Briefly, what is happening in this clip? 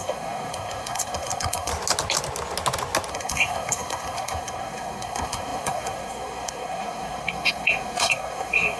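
Intermittent typing on a computer keyboard.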